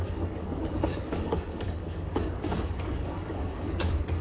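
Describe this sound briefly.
Narrow-gauge Alishan Forest Railway train running along the line: a steady low rumble, with irregular sharp clicks and knocks from the wheels over the track.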